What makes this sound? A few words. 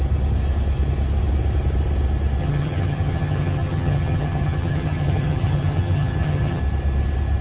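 engine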